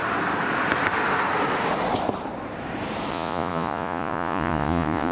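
A road vehicle passing: a rush of tyre and engine noise that swells and then eases off. Another vehicle sound builds near the end, with a low hum.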